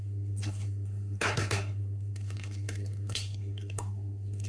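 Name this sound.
egg cracking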